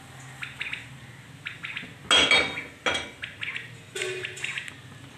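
Kitchen utensils knocking and scraping against a nonstick frying pan and a plate as a cooked egg paratha is taken out of the pan. The loudest is a sharp clatter about two and a half seconds in, followed by a few lighter clinks.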